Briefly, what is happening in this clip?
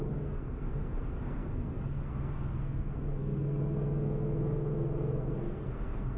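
Ford Mustang engine and exhaust, heard from inside the cabin: a low idle rumble.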